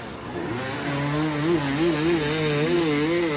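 Hard enduro motorcycle engine revving up and down in quick, uneven throttle blips, easing off briefly near the start and then pulling hard again.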